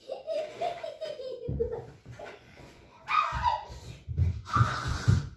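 A young child giggling and laughing, with a few breathy bursts of laughter. Low knocks and rumble close to the microphone come through the second half.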